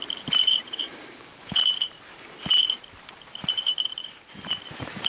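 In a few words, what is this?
hawk bell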